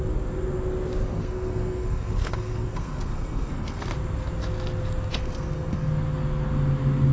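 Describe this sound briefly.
A motor vehicle engine running.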